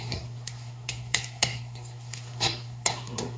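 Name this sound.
axle parts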